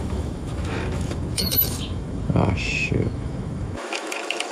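Steel transmission gears and shafts of a Honda CT70 4-speed clinking against each other and the aluminium crankcase as the gear cluster is fitted into the case half. There is one sharp ringing clink about one and a half seconds in, softer knocks near three seconds, and a run of light clicks near the end.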